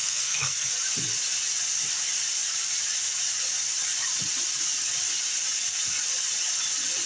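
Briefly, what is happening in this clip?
Diced chicken breast frying in oil in an electric skillet, sizzling steadily.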